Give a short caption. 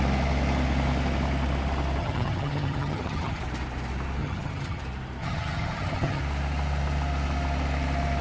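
Heavy diesel engine of earthmoving machinery running steadily at working speed, a bulldozer or dump truck at work. Its level swells and eases as the machine moves.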